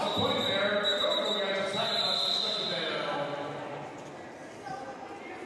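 Indistinct voices echoing in a large arena hall, with a thin, high, steady tone held for about two and a half seconds near the start. The voices grow quieter in the second half.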